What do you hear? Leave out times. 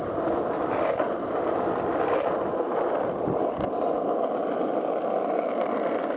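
Skateboard wheels rolling over pavement with a steady rumble.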